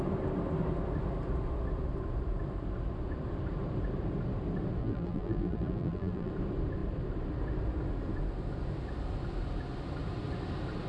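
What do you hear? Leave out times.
Tunnel car wash equipment working over the car, heard from inside the cabin: a loud, steady wash noise heaviest in the low end, going on without a break.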